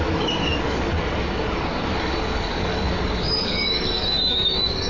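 SBB ICN tilting electric train pulling slowly into a station platform, with a steady rumble. High-pitched wheel and brake squeal sets in about halfway through as it slows.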